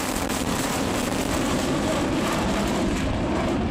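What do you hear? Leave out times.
Eurofighter Typhoon FGR4 jet fighter's twin EJ200 turbofans in a flying display.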